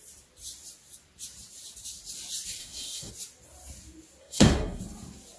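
Hands rolling a log of yeast dough on a floured stainless-steel worktop: faint rubbing swishes, then two loud thuds a little over a second apart as the dough is slapped down on the steel, the first the louder.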